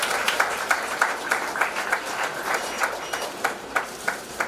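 Audience applauding, dying down into a few scattered claps near the end.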